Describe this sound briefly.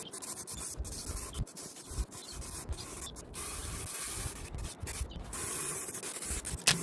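Aerosol rattle can of U-Pol etch primer spraying in long hissing passes with short pauses between them, with a few sharp clicks.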